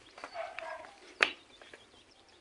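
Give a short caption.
Distant animal calls in short clustered bursts.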